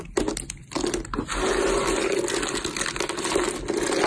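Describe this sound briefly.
Thin plates of soap snapped and crushed between the fingers: an irregular run of sharp cracks and snaps, with spells of crunchy crumbling in between.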